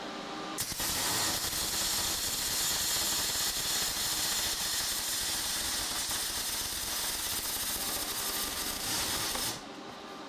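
MIG welding arc crackling and sputtering steadily for about nine seconds as a bead is run on steel. It starts about a second in and cuts off sharply shortly before the end.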